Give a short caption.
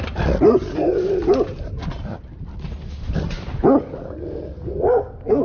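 A black-and-tan Rottweiler-type dog barking repeatedly in short, irregular clusters.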